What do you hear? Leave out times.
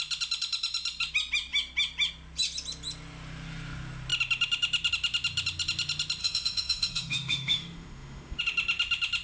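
Caged long-tailed shrike (cendet) calling: a fast, rattling chatter in long bursts.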